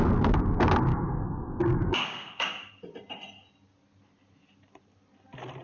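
Empty plastic water bottle crackling loudly as it is twisted tight, then its cap popping off under the compressed air, followed by a short ringing ping.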